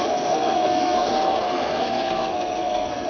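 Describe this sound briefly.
Radio-controlled M1A2 Abrams model tank driving, its electric drive motor, metal gearbox and metal tracks running together with the simulated engine sound from its onboard speaker: a steady whine that shifts slightly in pitch now and then. The sound fades as the tank drives away.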